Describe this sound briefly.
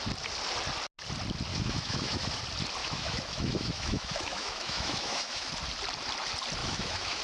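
Small sea waves lapping and washing over a rocky shore in a steady hiss.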